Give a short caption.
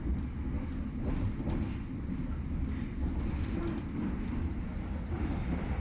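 London Underground S8 stock train heard from inside the carriage, pulling away and running into the tunnel.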